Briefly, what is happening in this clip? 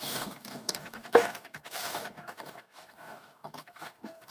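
Irregular scraping and knocking of hand work on wet concrete, a straightedge being drawn across a freshly poured slab.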